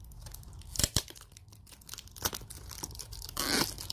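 Packaging card and wrapping being handled and torn by hand while a hair tie is worked free: crinkling and small clicks, a sharp snap about a second in and a short rip near the end.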